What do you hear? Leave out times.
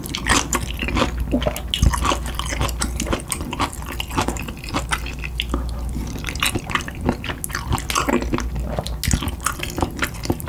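Close-miked chewing of spicy Korean chicken feet (dakbal): wet mouth smacks and many irregular small sharp clicks.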